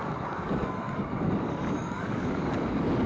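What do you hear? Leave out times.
Loud rushing road and wind noise picked up by a camera mounted on an Xray T4 1/10 electric touring car lapping an asphalt track. The noise swells and dips as the car corners and accelerates. Several times the 13.5-turn stock brushless motor's high whine rises as the car speeds up.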